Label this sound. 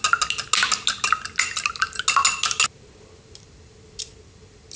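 kitchenware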